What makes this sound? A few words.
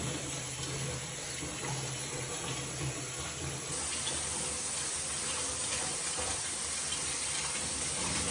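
water tap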